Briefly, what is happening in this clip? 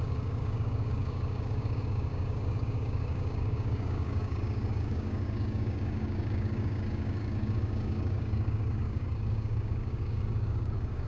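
Unimog U20's diesel engine running steadily, heard from inside the cab, while it drives the hydraulic tipper body.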